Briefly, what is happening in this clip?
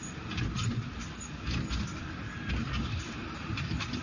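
Small open tourist train running, its carriage rattling with many short knocks and squeaks over a steady low rumble.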